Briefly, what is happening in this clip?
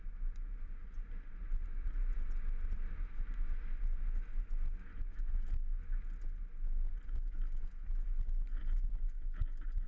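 Mountain bike descending a dirt and gravel trail, heard from a helmet-mounted camera: heavy wind buffeting on the microphone, with a steady rush of tyres on dirt and frequent clicks and rattles as the bike runs over rough ground.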